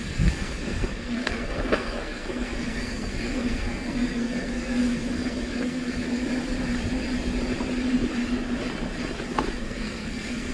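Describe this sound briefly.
Santa Cruz 5010 mountain bike rolling along a dry, dusty dirt trail: steady tyre and wind noise with a low hum that drops out a few times, and occasional light clicks and rattles from the bike.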